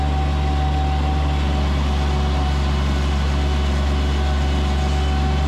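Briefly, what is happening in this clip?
Mini skid steer's engine running steadily, with a steady whine over it.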